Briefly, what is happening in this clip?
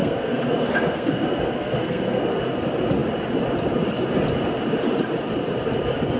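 R32 subway train running through a tunnel.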